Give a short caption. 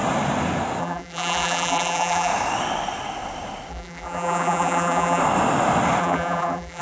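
A person breathing slowly and audibly while holding a yoga forward fold.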